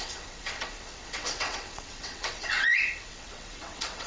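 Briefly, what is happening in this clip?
Cockatiels on a wire cage: faint, scattered ticks and clicks of beaks and claws on the wire.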